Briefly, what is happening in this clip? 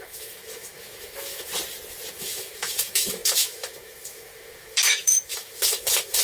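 Handling noises in a room under renovation.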